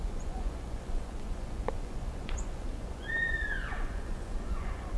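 Elk mewing: one clear call about three seconds in that slides down in pitch, then a fainter one just after, over steady wind noise. A sharp click about two seconds in.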